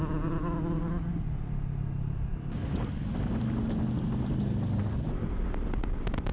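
Honda CB500F parallel-twin engine running under way, with wind noise on the helmet microphone, broken by edit cuts. Wind buffets the microphone in short, sharp gusts through the last couple of seconds.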